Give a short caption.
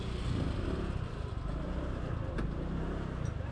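Motor scooter running at a crawl, just a few km/h, with a steady low rumble.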